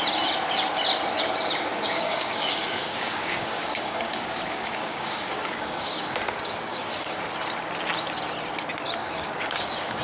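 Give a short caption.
Small birds chirping.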